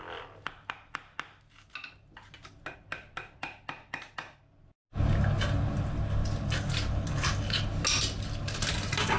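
Rapid light tapping on a marble threshold strip, about four taps a second, as it is worked loose to be lifted out after being cut free along both sides. After an abrupt cut about halfway through comes a louder stretch of scraping and rubbing with scattered knocks.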